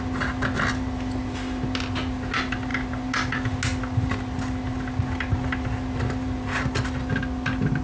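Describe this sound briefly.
Screws being taken out of a multimeter's circuit board with a small hand screwdriver: scattered light clicks and taps of the tool, the small screws and the plastic case, irregularly spaced and a few sharper than the rest.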